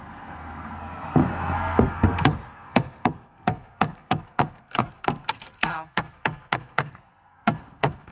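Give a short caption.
Hammer driving nails into a wooden roof deck board, a series of sharp strikes.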